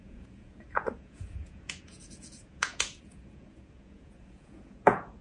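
Hard plastic clicking and tapping as small beads, a plastic pick-up pen and a small plastic paint pot are handled over a muffin tin: a few separate clicks, the loudest near the end.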